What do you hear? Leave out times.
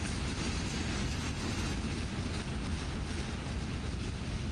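Freight train cars rolling past.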